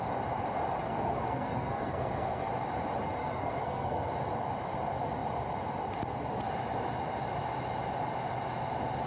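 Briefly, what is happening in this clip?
Inside a Hitachi-built SRT Red Line electric commuter train running at speed: a steady rumble of wheels on rail and running noise.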